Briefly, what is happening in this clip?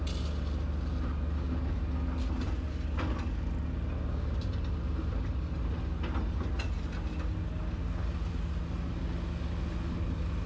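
Excavator's diesel engine running steadily as it digs, heard from inside the cab, with scattered knocks and scrapes from the bucket working the dirt.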